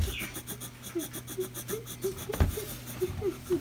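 A coloured pencil rubbing back and forth on a workbook page in quiet, even strokes. There is a single knock about two and a half seconds in, and a run of faint short squeaks through the second half.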